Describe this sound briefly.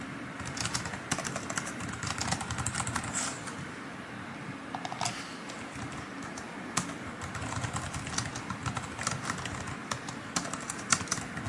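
Typing on a low-profile computer keyboard: runs of quick key clicks in bursts, with short pauses between them.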